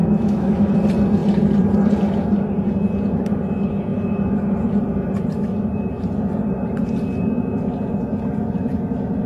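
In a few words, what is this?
flamingo colony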